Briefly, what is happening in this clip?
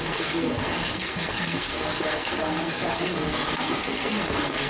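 Low murmur of several people talking in a meeting room as they move about.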